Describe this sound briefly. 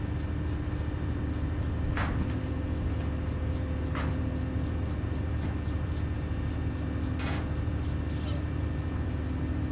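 Steady low hum of the boat's running machinery, even throughout, with a faint regular ticking and a few scattered light clicks.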